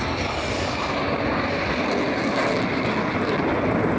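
Loud, steady jet roar of a Blue Angels F/A-18 Hornet flying past overhead, growing slightly louder toward the end.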